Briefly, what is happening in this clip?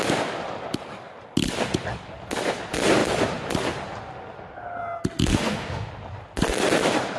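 Fireworks display.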